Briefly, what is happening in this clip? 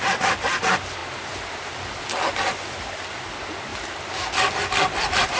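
A folding pruning saw cutting through a wooden log in quick, even back-and-forth strokes.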